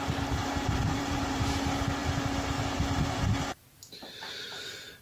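Noctua NF-P12 redux 120 mm case fan running at full speed: a steady hum of moving air with one steady tone in it. The sound cuts off suddenly a little under four seconds in.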